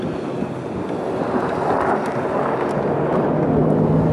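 GE C40-8 (Dash 8-40C) diesel locomotive approaching, its 16-cylinder engine running, with wind noise on the microphone. A steady low engine note comes in about three seconds in.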